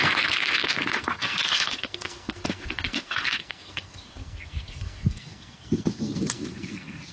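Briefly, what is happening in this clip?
River stones clacking and grating against one another as they are set into dry sand: a few sharp knocks.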